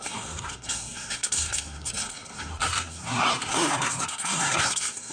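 Two terriers, a Scottish terrier among them, play-fighting on a dog bed: scuffling and scratching, with panting and whining. The dog sounds get louder about three seconds in, as they scramble up and tussle.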